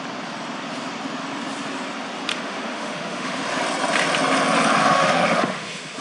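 Motor vehicle engine and road noise building up steadily, loudest shortly before it cuts off abruptly about five and a half seconds in.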